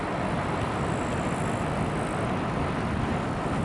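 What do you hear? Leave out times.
Wind buffeting the microphone of an electric scooter riding along an asphalt road, mixed with road noise.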